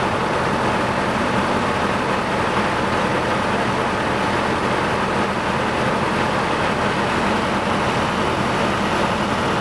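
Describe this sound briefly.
Heavy diesel engine idling with a steady hum and even noise.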